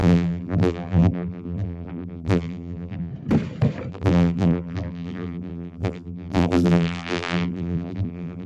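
An aerial fireworks display: shells bursting in rapid succession, dozens of sharp booms and bangs close together. About six seconds in comes a second-long stretch of hissing crackle from glittering crackle shells.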